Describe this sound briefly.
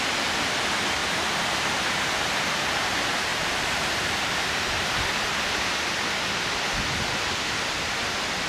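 A steady, even rushing noise, brightest in the upper range, that holds unchanged throughout.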